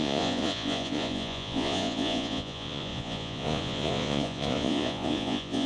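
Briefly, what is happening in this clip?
Enduro dirt bike engines revving up and down over and over as they are ridden along a rough trail, heard close up from on board, with short knocks and rattles from the bike over bumps.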